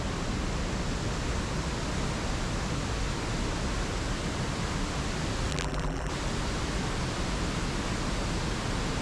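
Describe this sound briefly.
Steady, loud rush of falling water at Niagara Falls, close to the falls.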